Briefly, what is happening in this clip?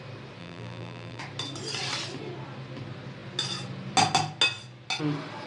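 Metal slotted spatula scraping and clinking against a steel bowl as it tosses and mixes cooked rice. It makes irregular scrapes.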